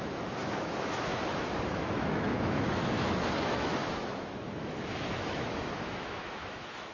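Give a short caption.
Small sea waves washing up a sandy beach, the surf swelling and receding several times.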